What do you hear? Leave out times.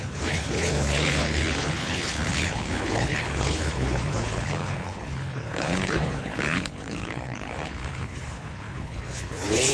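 Motocross bike engines revving hard and easing off as the riders work the throttle around the track.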